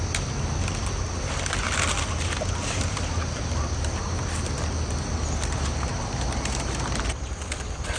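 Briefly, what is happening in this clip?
Wild-vine strands rustling and clicking as they are woven by hand into a round basket base, over a steady high insect drone.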